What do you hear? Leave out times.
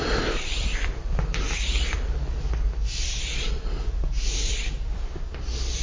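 Chalk drawing lines on a blackboard.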